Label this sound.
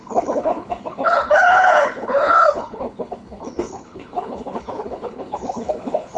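rooster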